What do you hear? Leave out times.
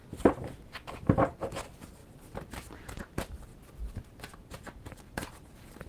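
A tarot deck being shuffled by hand: a run of soft card flicks and taps.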